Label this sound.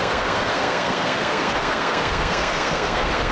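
river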